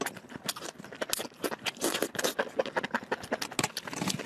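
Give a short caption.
Close-miked wet eating sounds of a person slurping and chewing saucy enoki mushrooms: a dense, continuous run of quick smacks and slurps.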